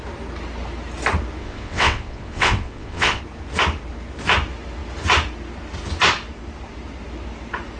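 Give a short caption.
Kitchen knife chopping a red onion on a wooden cutting board.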